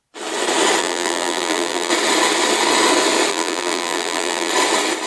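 AM radio static: a loud, steady hiss from a portable AM/FM radio played through an external speaker. It starts suddenly about half a second in as the radio comes on, and drops in level near the end as the volume is turned down.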